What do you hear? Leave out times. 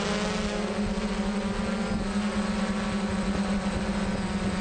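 DJI quadcopter's motors and propellers buzzing steadily in flight, picked up by the onboard camera, with wind rushing over the microphone. Late on the wind noise drops away and a steady motor hum comes through clearly.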